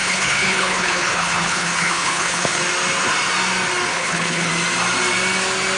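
Steady mechanical hum of a running motor, with a faint click near the middle.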